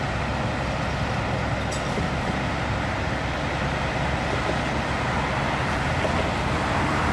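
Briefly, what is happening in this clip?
Steady road traffic and heavy diesel vehicle engines running.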